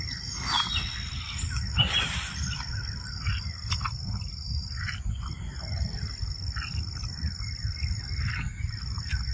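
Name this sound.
insects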